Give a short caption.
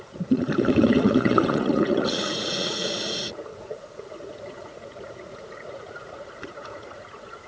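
Scuba diver's breathing through a regulator underwater.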